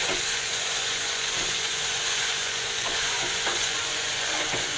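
Diced potatoes and tori gourd sizzling as they fry in spice masala in a pan. A wooden spatula stirring and turning them gives a few light scrapes and knocks against the pan.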